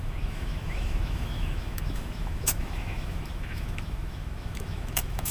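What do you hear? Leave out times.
Close mouth sounds of someone eating with her fingers: scattered wet smacks and clicks of chewing and finger-sucking, a few of them sharper, over a faint outdoor background.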